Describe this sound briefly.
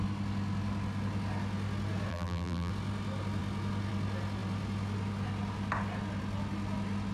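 Steady low hum of a running motor or fan.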